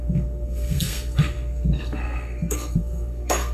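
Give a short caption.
A metal fork clinking and scraping against a ceramic plate of spaghetti, in several sharp clicks.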